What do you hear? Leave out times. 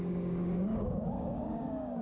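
FPV quadcopter's brushless motors and propellers whining in flight, the pitch rising and falling again and again with the throttle.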